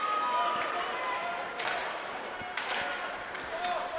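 Ice hockey play on an indoor rink: a steady hiss of skates on the ice with two sharp clacks of stick on puck about a second apart near the middle.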